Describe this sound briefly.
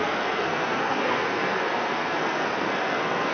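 Steady rush of river water.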